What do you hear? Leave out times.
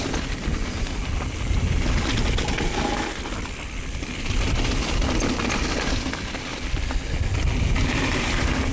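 Mountain bike riding fast down a rocky gravel trail: tyres crunching over loose stones, with irregular knocks and rattles from the bike, and wind buffeting the chin-mounted camera's microphone as a low rumble.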